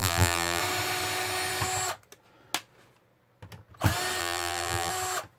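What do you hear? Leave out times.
Cordless drill-driver backing screws out of a monitor's sheet-metal chassis, its motor running in steady spells.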